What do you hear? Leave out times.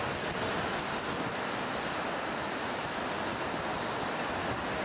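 Heavy surf breaking continuously, with wind buffeting the microphone.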